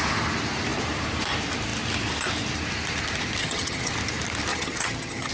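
Plastic packaging crinkling as a small bag of hardware is handled, with three sharp clicks of small parts, over a steady low hum.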